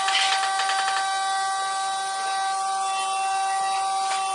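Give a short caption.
Metal C-clamps clicking and rattling against a wooden tabletop as they are set and tightened.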